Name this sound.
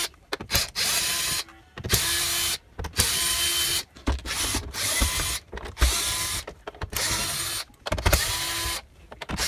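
electric screwdriver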